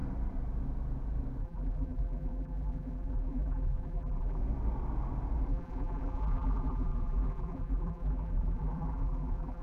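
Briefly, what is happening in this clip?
A car engine idling, heard from inside the cabin as a steady low hum.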